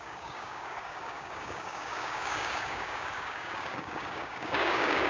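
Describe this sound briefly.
Motor scooter riding along a street: a steady low engine and road rumble.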